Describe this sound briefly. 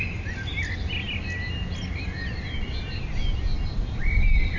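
Birds chirping over a quiet background.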